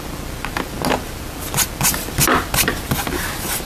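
Hobby knife and fingertips working carbon-fibre vinyl wrap around a laptop-lid logo: a scatter of small scratches and clicks, the loudest about two and a half seconds in, with a soft rubbing hiss near the end.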